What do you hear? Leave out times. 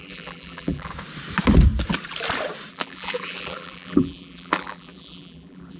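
Water splashing and sloshing beside a boat, with a few sharp knocks on the boat's deck.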